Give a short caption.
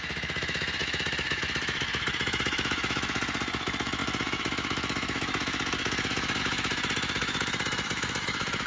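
Single-cylinder 79cc four-stroke engine of a motorized bicycle, idling steadily and running smooth.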